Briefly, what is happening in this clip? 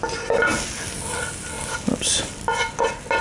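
A frying pan of cooked onions being picked up off the stove and scraped out into a glass bowl. There are a few knocks as the pan is handled.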